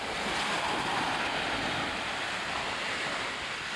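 Small waves breaking and washing up onto a sandy beach, swelling louder about half a second in, with wind buffeting the microphone.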